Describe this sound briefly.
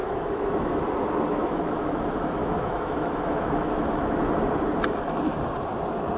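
Juiced Scrambler e-bike riding along a road at speed: wind buffets the microphone over tyre noise.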